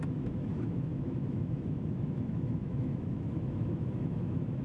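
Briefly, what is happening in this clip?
Steady cabin noise of an Airbus A321-200 descending toward landing, heard from a window seat over the wing: a low, even roar of engines and airflow with a faint steady whine running through it.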